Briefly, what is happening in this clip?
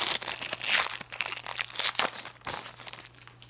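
Foil wrapper of a trading-card booster pack being torn open and crinkled by hand.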